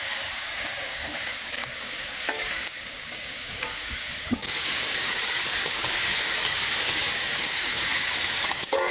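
Food sizzling as it fries in hot oil: a steady hiss with a few small clicks, cut off abruptly near the end.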